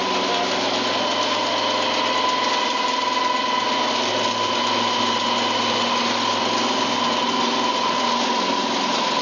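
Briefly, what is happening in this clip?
Small animal feed pellet mill running steadily while being fed mixed meal, a constant mechanical drone with a high, even whine.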